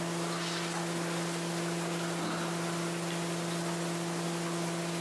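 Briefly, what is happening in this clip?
Steady electrical hum made of two low, even tones, with a few faint scattered clicks.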